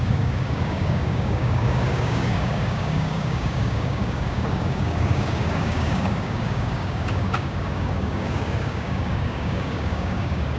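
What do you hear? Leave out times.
Slow city street traffic: car, van and bus engines running and moving off.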